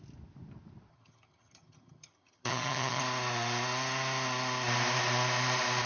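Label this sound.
chainsaw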